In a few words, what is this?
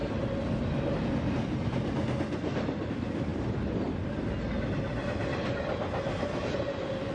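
freight train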